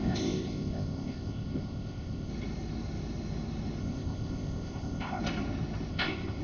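Steady low rumble and hiss of a steam locomotive standing in steam, with a few short sharp sounds near the end, the loudest about six seconds in.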